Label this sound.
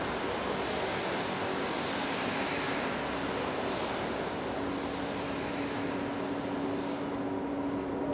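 machinery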